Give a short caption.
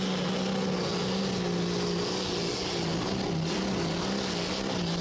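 Competition pulling vehicle's engine running loud and hard at a steady pitch that wavers slightly, as during a pull.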